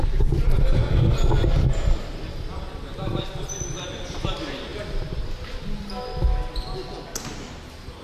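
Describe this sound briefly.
Futsal game sounds in a large sports hall.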